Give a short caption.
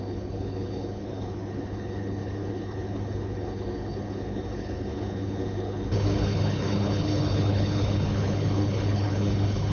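Lockheed C-130J's Rolls-Royce AE 2100 turboprop engines and six-blade propellers running, heard from inside the aircraft: a steady low drone with a strong hum.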